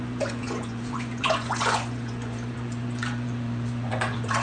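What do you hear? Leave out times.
Small splashes and drips at the surface of an aquarium as krill is dropped in and cichlids snap it up, over a steady low hum.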